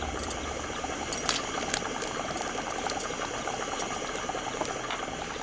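Liquid bubbling in a glass lab flask heated over a burner flame: a fast, even patter of small bubbles. Two light clicks stand out about one and a half and two seconds in.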